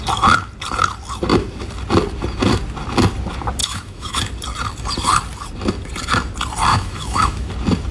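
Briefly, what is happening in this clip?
Crushed ice being chewed and bitten.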